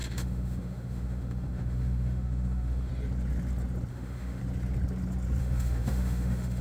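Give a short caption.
Boat's outboard motor running steadily at trolling speed, a steady low hum.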